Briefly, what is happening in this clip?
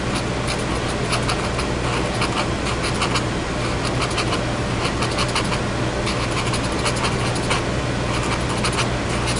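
A paper blending stump (tortillon) rubbing graphite on drawing paper. It comes in short bursts of quick, scratchy back-and-forth strokes with brief pauses between them.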